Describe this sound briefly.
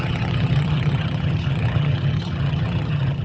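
A low, steady drone with a rasping hiss above it, part of a sound-healing recording.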